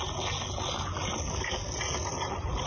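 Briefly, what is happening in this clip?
Highland calf sucking milk from a bottle nipple: irregular slurping and crackling.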